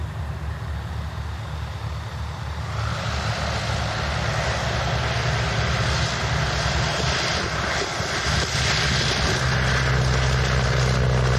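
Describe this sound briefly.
Roland Z602 ultralight's propeller engine at takeoff power during the takeoff run.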